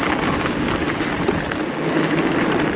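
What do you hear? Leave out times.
Fat bike rolling along a packed-snow trail: steady hiss and crunch of the wide tyres on snow, with occasional knocks and rattles from the bike over bumps, heard close up from the handlebars.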